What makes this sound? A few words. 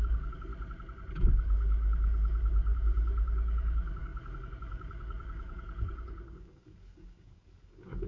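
boat motor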